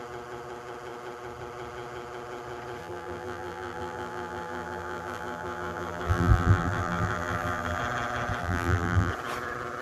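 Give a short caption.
A 28-inch Niga mini ceiling fan running at speed, its motor giving a steady hum of several even tones.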